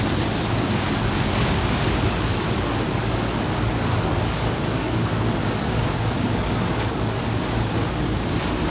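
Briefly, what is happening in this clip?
Wind buffeting the microphone and water rushing past the hull of a power catamaran underway, over a steady low engine hum.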